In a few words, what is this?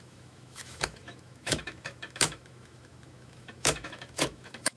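slime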